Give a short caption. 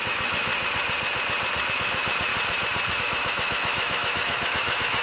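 Electric drill spinning an antique 5 HP Briggs & Stratton engine over by its flywheel nut through a 7/8 socket.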